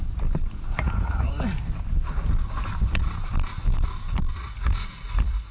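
Motorcycle riding on a rough dirt track: the engine's low rumble mixed with wind buffeting the microphone, and scattered short knocks as the bike jolts over the stony surface.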